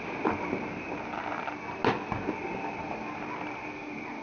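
Distant aerial firework shells bursting: a sharp bang at the start, another about half a second later and a third about two seconds in, each followed by smaller pops.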